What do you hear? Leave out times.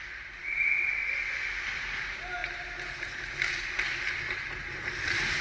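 Ice hockey play heard from behind the goal: skate blades scraping on the ice.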